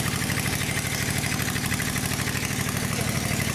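Honda GX670 670 cc V-twin petrol engine running steadily, with an even, fast firing pulse that holds at one speed.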